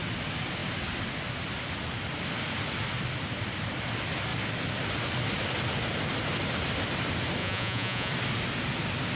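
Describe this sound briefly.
Heavy rain pouring in a windy storm, a steady hiss that swells and eases a few times with the gusts.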